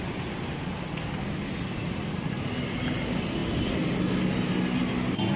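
City road traffic: cars and motorcycles running along the street as a steady wash of noise. A low steady hum comes in about halfway through and grows louder toward the end.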